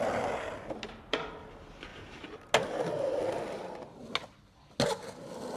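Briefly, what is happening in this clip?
Skateboard wheels rolling on concrete, broken by about five sharp clacks of the board hitting the ground.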